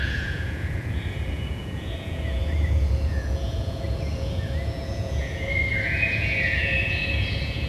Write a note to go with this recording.
empty silo bunker from Soviet times